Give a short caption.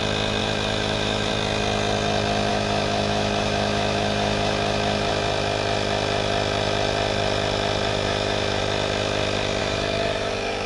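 AstroAI A220B 12 V portable tire inflator running steadily at one even pitch, its small air compressor pumping up a car tire that reads just under 30 psi.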